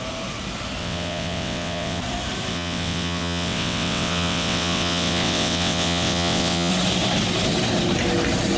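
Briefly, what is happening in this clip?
Road traffic on a rain-wet road: cars and a bus passing one after another, tyres hissing on the wet surface.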